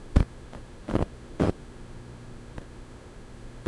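Steady static hiss and hum from an analog FPV video receiver's audio channel, broken by about five short crackles of static.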